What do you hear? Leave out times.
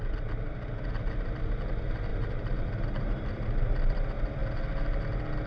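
Porsche 944's naturally aspirated inline-four engine pulling hard, heard from inside the cabin over loud wind and road noise. The engine note climbs several times and drops back as the car accelerates and shifts.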